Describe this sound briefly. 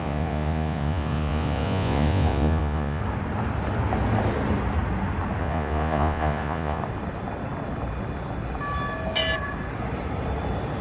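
Siemens S70 light rail train rolling in alongside, with a steady rumble of wheels on rail mixed with road traffic.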